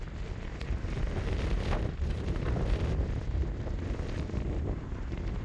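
Wind buffeting the microphone: a rough, rumbling rush that grows louder about a second in.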